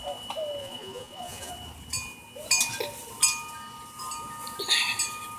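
Wind chimes ringing in the breeze: a few struck notes from about one and a half seconds in, each ringing on at its own pitch.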